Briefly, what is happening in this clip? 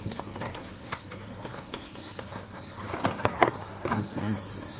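Cardboard webcam box being handled as the webcam and its cable are pulled out: irregular light clicks, taps and scraping rustles of card and plastic.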